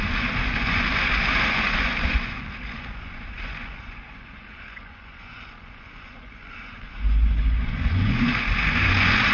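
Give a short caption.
Car wash running: a low machinery rumble with surges of rushing water spray.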